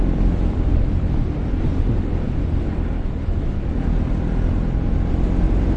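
Bajaj Pulsar NS200's single-cylinder engine running steadily at cruising speed, with wind rush on the microphone. The engine is running on the last of a one-litre fuel test after losing power and stalling.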